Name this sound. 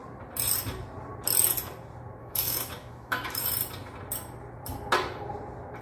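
ratchet wrench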